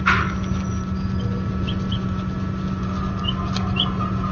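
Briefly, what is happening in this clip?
Steady hum of the Nurture Right 360 incubator running, with a few faint, short chick peeps.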